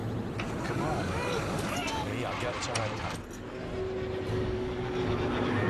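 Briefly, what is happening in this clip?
Car engine started and running loudly.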